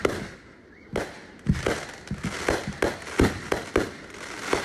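Aerial fireworks firing in quick succession: a rapid string of about a dozen sharp bangs from shots launching and bursting, with crackling between them.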